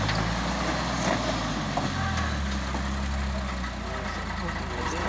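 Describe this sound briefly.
Rock-crawling Jeep's engine under throttle as it climbs over boulders, the engine note rising and falling a couple of times as the driver works the gas, with a few sharp knocks.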